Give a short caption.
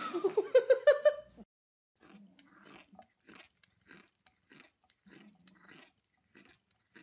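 A cat chewing close to the microphone.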